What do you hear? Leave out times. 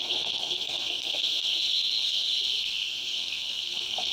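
Underwater ambience.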